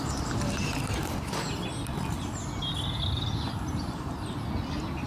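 Outdoor ambience dominated by wind rumbling on the microphone, with a few sharp clicks about one to two seconds in and a short bird chirp about halfway through.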